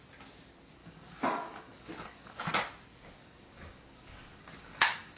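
A crawling baby's bare hands slapping on a parquet wood floor: a few spaced-out pats, the sharpest about two and a half and about four and a half seconds in.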